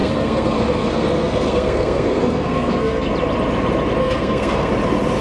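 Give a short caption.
Heavy diesel engines of a Caterpillar 990 wheel loader and a 777 haul truck running steadily, with a dense, even machine noise.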